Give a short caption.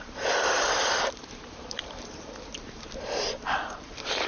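A person eating close to the microphone: biting and chewing a lettuce-wrapped mouthful of rice and pork curry, with crunching and wet mouth clicks coming in irregular bursts.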